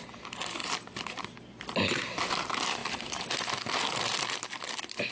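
Scissors snipping into a package mailer bag, then the wrapping crinkling and rustling as a hand pulls it open, loudest from about two seconds in.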